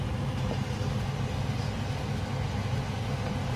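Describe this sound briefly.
A steady low drone with a faint steady whine, while a pot of shrimp sinigang boils hard on the stove.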